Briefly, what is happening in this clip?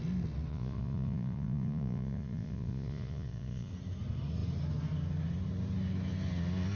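Vintage enduro motorcycle engine running on a dirt course, its note rising and falling as the rider works the throttle.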